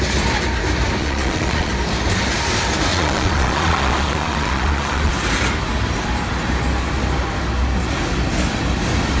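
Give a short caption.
Freight train of tank cars and covered hopper cars rolling past at a steady speed: a steady low rumble of steel wheels on rail, with scattered wheel clacks.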